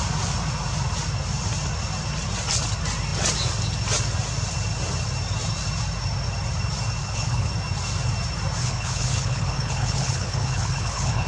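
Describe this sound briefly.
Steady outdoor background noise.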